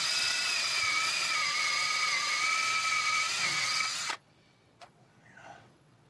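Cordless drill spinning up and drilling into a stripped oil-pan bolt hole on a Detroit Diesel 6V92 engine, to open it out for a helicoil. It runs at a steady high whine for about four seconds, then stops suddenly; a single light click follows.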